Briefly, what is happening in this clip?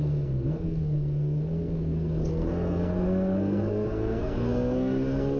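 Honda B18C four-cylinder engine, stroked to 1943 cc, heard from inside the Civic's cabin through its custom header and exhaust, working hard around a track lap.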